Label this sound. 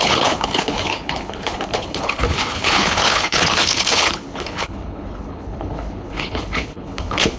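parchment paper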